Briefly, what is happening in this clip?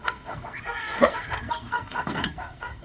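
Chickens clucking in the background, with sharp clicks and taps of a screwdriver and metal parts being handled.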